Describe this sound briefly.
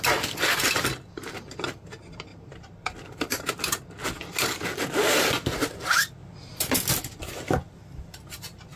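Sprue cutters snipping plastic kit parts off the sprue: a scattering of sharp single clicks.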